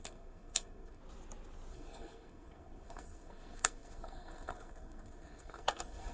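Scotch Advanced Tape Glider, a tape gun, laying double-sided adhesive tape onto thin cardstock flaps: a few sharp clicks from the gun and paper handling, over a steady low hum.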